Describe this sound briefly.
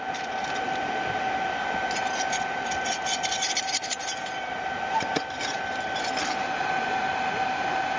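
Steady whine of an electric blower fan on the chimney of a coal-fired 5-inch gauge live-steam model locomotive, drawing the fire while steam is raised. Four or five short bursts of scraping and rattling come as the fire is stirred with a poker through the firebox door.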